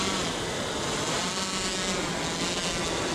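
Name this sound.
drone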